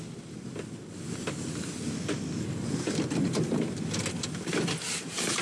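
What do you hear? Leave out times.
Van cabin noise while driving: a steady low rumble of engine and road with some wind on the microphone.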